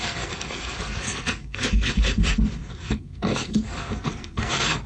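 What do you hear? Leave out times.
Flat paintbrush rubbing and dabbing acrylic paint onto embossed cardstock: faint scratchy brush strokes.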